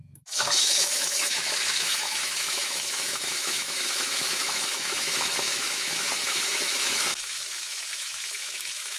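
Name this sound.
frying fish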